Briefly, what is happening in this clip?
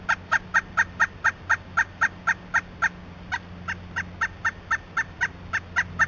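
Pileated woodpecker calling.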